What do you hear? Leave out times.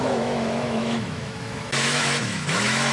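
S-10 mega truck's freshly installed engine revved hard again and again, its pitch climbing and dropping back many times.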